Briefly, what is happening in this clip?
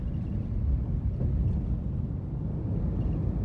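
Steady low rumble of engine and tyre noise heard from inside a vehicle's cabin while it cruises along a highway.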